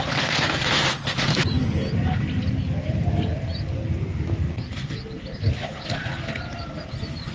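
Water sloshing and water hyacinth leaves rustling as hands work in shallow swamp water, stopping about one and a half seconds in. After that it is quiet, with faint bird chirps.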